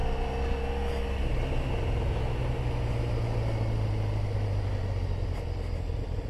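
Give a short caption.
Motorcycle engine running at road speed with wind noise on the microphone, a steady low rumble whose pitch dips and rises a little as the throttle changes.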